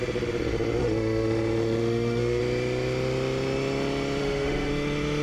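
Suzuki GSX-R600 inline-four engine running in first gear, its pitch rising slowly and steadily as the bike gains speed. Just before the end it revs sharply up and drops back as the throttle is snapped open to lift the front wheel for a wheelie.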